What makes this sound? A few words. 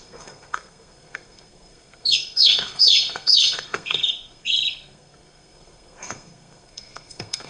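chick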